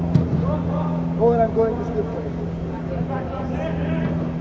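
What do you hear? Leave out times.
Steady hum of the air-supported dome's inflation blowers.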